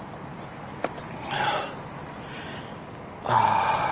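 A man's breathy effort sounds while stooping to grab a fish off the rocks: a short gasp-like exhale about one and a half seconds in, then a louder voiced grunt near the end. Under them runs a steady hiss of rain, with a single sharp click about a second in.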